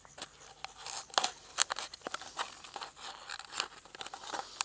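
A hand-held knife slicing a strip from a plastic bottle, with faint scattered crackles and crinkling of the plastic.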